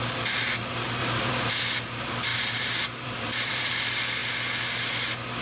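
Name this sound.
media blaster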